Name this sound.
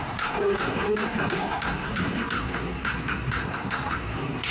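presentation remote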